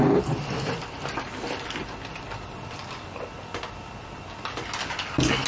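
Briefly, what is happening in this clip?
Close-up eating sounds: chewing and wet mouth noises while eating fried chicken.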